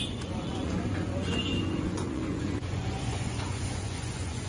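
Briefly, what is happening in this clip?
Eatery and street ambience: people's voices over a steady low hum, with road traffic noise.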